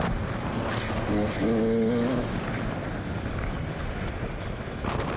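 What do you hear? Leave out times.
Dirt bike engine revving up and easing off again and again as it rides a rough trail, over a steady rush of wind and ground noise on a helmet-mounted microphone.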